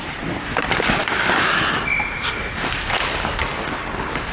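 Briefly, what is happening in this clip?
Ice hockey play: skate blades scraping and carving across the ice, with several sharp clacks of sticks and puck.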